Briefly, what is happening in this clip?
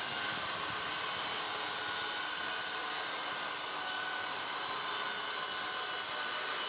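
Handheld electric circular saw, blade tilted for a bevel, ripping a chipboard panel along a fixed straightedge.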